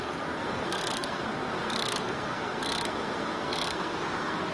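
Ratchet wrench being worked in strokes on the purifier's vertical shaft: five short clicking bursts of the pawl, about one a second, over a steady background machinery noise.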